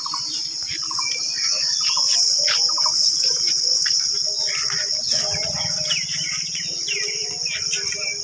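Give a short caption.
Steady, high-pitched chirring of insects.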